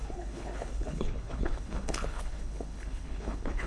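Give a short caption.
Close-miked biting and chewing of cream puffs with a crunchy crumb topping: many small crunches and clicks, over a steady low hum.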